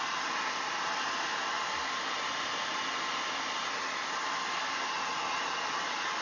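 Handheld hair dryer running steadily: a constant rush of air with a faint steady motor whine.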